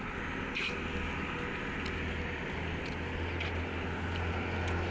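Low, steady engine rumble of a nearby motor vehicle, growing louder in the second half, with a few light clicks over it.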